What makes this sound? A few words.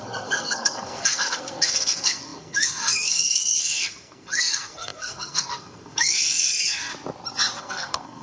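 monkey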